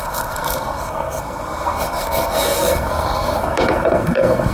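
Knife sawing through a croissant sandwich on a cutting board, a rasping scrape, then a few sharp knocks about four seconds in.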